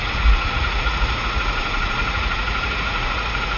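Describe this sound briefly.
Motorcycle engine running at low speed in slow traffic, heard from a camera mounted on the bike, with surrounding car noise.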